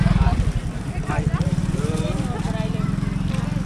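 A small engine running steadily at idle, a fast, even low putter, under the chatter of voices in the background.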